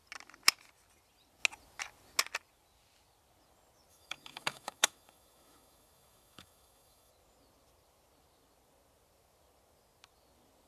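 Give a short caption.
6.5 Creedmoor cartridges clicking one at a time into a Mauser M18 rifle magazine as it is loaded.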